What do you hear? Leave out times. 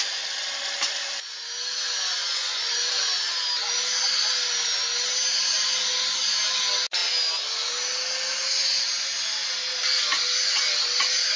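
Angle grinder running with an abrasive disc against the steel cleaver blade, its motor whine wavering in pitch as the disc is pressed on and eased off.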